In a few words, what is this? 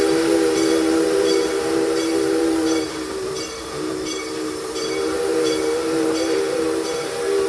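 steam whistle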